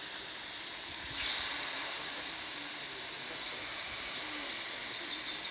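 Meat frying in a cauldron in its own fat and juices: a steady sizzle that gets louder about a second in.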